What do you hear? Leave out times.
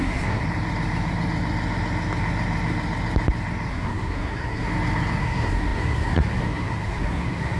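Truck-mounted crane's engine running steadily as it lowers the deep-well pump into the borehole.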